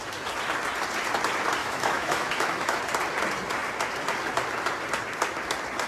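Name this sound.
applause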